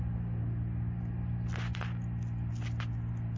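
Steady low drone of farm machinery engines at work, tractors and rice transplanters during rice planting, with a few light clicks in the middle.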